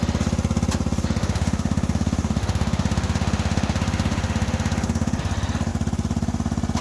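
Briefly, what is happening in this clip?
Lawn tractor's small gasoline engine running steadily, warming up soon after a cold start.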